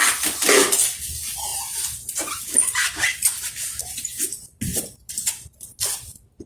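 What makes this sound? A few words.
packing tape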